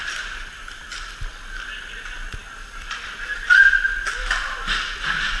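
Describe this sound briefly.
Inline hockey play: skate wheels rolling on plastic court tiles, with frequent sharp clacks of sticks and puck.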